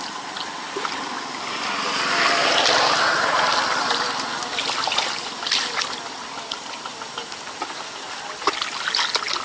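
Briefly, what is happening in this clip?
Hands and legs splashing and sloshing in shallow, muddy water while groping for fish.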